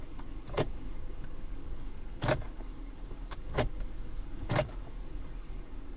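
Glove box lid of a 2019 Cadillac XTS being shut and opened by hand: four sharp clicks and knocks of the lid and its latch, spaced about a second apart.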